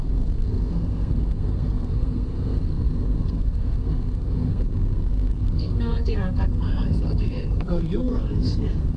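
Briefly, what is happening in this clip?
Car engine and road noise inside a moving car's cabin: a steady low rumble with a constant hum.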